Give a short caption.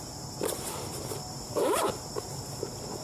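A steady high chorus of insects runs throughout. Over it are scattered clicks, rustles and short rasps as climbing gear and a saddle are unclipped and handled.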